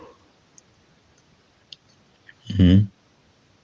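A pause in a quiet small room with a few faint clicks, then a man's short vocal sound, under half a second long, about two and a half seconds in.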